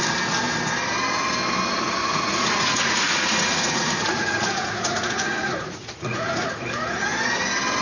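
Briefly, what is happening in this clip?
Small electric paper shredder running with a steady motor whine that dips in pitch each time sheets are fed in, with several bursts of crunching paper being cut.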